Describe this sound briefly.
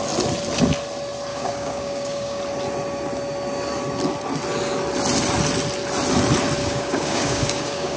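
Vacuum cleaner running and vacuuming, its motor holding a steady whine while the rush of air swells and eases, with a few soft knocks along the way.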